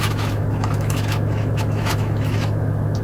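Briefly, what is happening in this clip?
Steady low hum of a car's air conditioning running inside the cabin, with light rustling and clicks as fries are handled and eaten.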